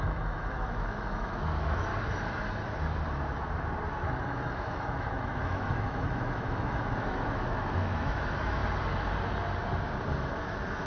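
Steady low rumble of a car's engine and tyres, heard from inside the car as it drives slowly through city traffic.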